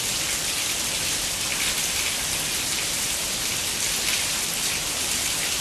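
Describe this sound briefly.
Steady rain falling: a dense, even hiss scattered with many small drop ticks, unchanging throughout.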